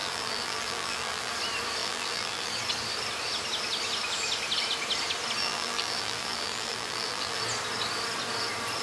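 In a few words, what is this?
pencil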